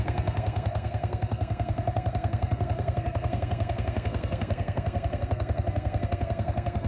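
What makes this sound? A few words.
tractor engine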